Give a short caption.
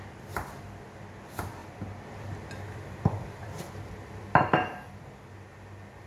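Kitchen knife cutting pieces of squash, with scattered sharp knocks and clicks as the blade and pieces hit the bowl and cutting board.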